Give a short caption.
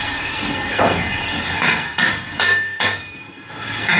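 Hammer striking a steel truck wheel rim mounted in a lathe as the rim is knocked into position: about nine sharp metallic clangs, irregularly spaced, each ringing briefly.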